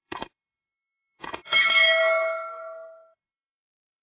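A few short clicks, then a single bell-like metallic ding that rings on with several overtones and fades out over about a second and a half.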